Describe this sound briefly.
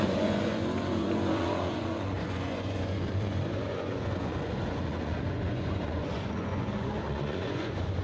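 Crate-engine dirt-track modified race cars racing flat out.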